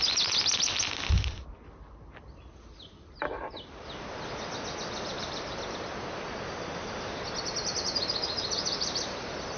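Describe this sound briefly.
Small birds chirping and singing in the background.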